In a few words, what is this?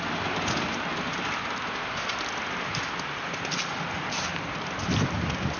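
train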